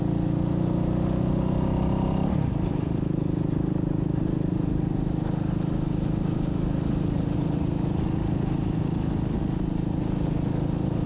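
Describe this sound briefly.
Motorcycle engine running under way on a ride.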